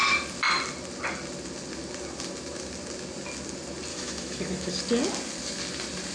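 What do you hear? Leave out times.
Onions, garlic and green chilies frying in oil in a stainless steel pot, a steady sizzle.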